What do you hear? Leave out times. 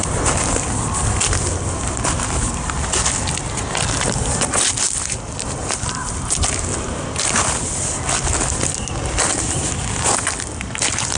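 Footsteps crunching on a beach of small rounded pebbles, the stones grinding and clattering underfoot at an uneven walking pace.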